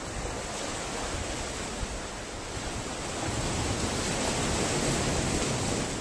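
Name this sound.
sea waves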